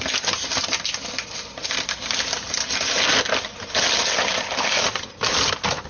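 Brown paper bag rustling and crinkling as hands dig through it, in uneven handfuls with brief pauses.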